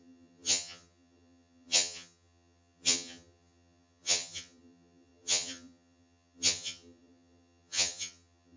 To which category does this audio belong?
Sound effects > Objects / House appliances